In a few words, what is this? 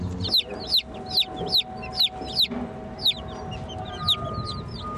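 chick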